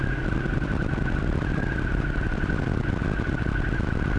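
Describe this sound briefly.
Steady rumble of a vehicle riding down a wet gravel mountain road, with a steady high-pitched whine running under it throughout.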